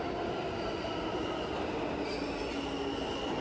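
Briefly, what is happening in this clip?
New York City subway train moving along the track, with a steady rumble and the steel wheels squealing against the rails in several high, held tones that shift in pitch.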